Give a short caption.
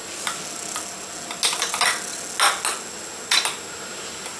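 Scattered light clicks and taps as a kitten bats a small toy about on a hardwood floor among chair legs.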